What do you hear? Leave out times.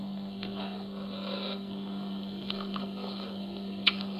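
Close-up sounds of a person eating papaya salad and raw greens by hand, with many short, irregular wet crunches and mouth clicks while chewing. A steady low hum runs underneath.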